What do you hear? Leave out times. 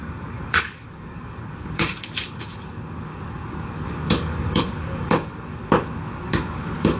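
A hammer striking oyster shells on a concrete slab, pulverizing them into small fragments.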